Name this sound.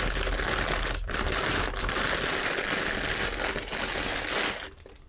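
plastic wrap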